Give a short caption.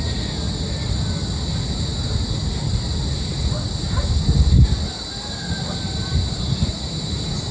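Evening outdoor ambience.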